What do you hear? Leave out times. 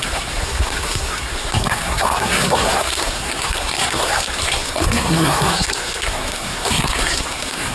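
Kayak paddle strokes on calm water.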